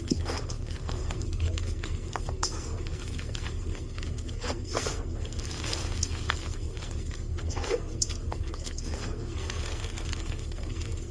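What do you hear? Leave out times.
Hands squeezing and raking through crushed dyed baking-soda blocks, the powder and small lumps crunching and crackling in irregular small clicks.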